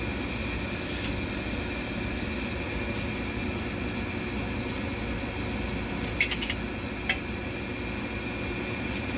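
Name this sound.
sprag clutch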